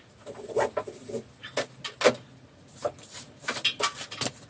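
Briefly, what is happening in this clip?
Fabric webbing lifting strap being untied, pulled and gathered up by hand: irregular rustles, slaps and light knocks.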